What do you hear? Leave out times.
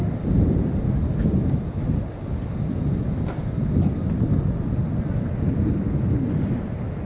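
Wind buffeting the camera's microphone: a loud, uneven low rumble that swells and fades in gusts, with a few faint clicks.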